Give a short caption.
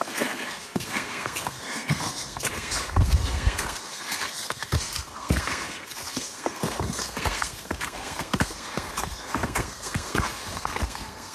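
Footsteps on a snow-covered mountain trail: a run of irregular short crunches and scuffs as a hiker walks along the path.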